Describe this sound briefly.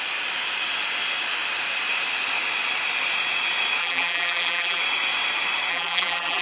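L'Ange Max Volume hot-air brush running.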